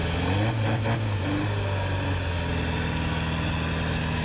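Off-road 4x4 pickup's diesel engine running hard under load as its mud tyres churn through deep mud, the revs rising about a second in and then held steady.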